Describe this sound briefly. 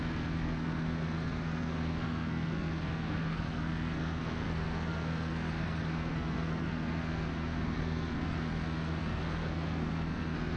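Cessna 150's four-cylinder Continental O-200 engine and propeller running steadily in flight: a constant drone with two held tones under a dense rush of airflow noise.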